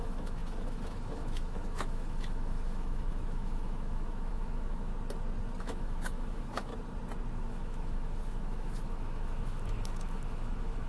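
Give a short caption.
Steady low rumble of a vehicle engine heard from inside its cab, with scattered sharp clicks and rattles.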